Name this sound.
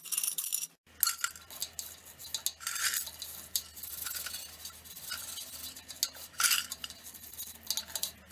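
bench grinder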